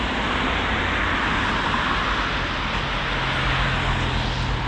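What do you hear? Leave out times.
Road traffic going by.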